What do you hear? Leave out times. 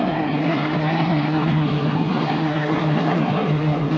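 Several single-engine propeller aerobatic planes flying in formation overhead, their piston engines running loud and continuous, the pitch sliding up and down as they manoeuvre and pass.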